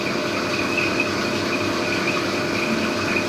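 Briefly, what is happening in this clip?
A 30 mm HSS twist drill boring into a spinning piston rod on a CNC lathe, under flood coolant.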